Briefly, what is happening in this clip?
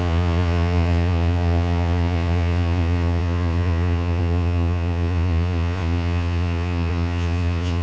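Electric hair clipper buzzing steadily, a low even hum, as it is run over the hair, with a few light clicks from handling.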